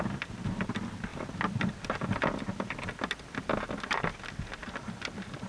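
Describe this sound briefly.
Irregular underwater clicking and tapping inside a submerged wire crawdad trap, picked up by a GoPro in its waterproof housing as crayfish crawl over the mesh and bait.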